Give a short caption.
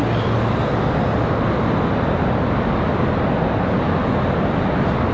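Car on the move: steady engine and road noise.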